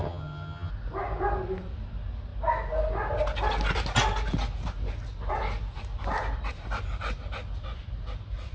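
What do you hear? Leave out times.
Rottweiler whining in short repeated whimpers, with panting, as it fixes on its owner who has walked away.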